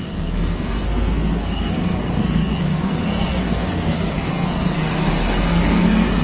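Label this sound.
bus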